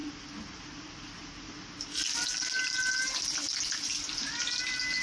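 Chopped onions going into hot oil in a kadai and sizzling loudly with crackles, starting suddenly about one and a half seconds in.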